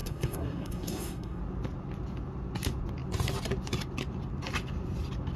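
Trading cards being slid into plastic card sleeves: faint rustling and scraping of card and plastic with a few light clicks, one sharper click a little over two and a half seconds in.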